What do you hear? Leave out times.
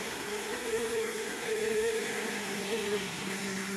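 Bissell PowerTrak Revolution upright vacuum switched on.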